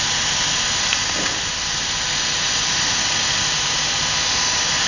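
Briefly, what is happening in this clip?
Electric dog clippers running steadily.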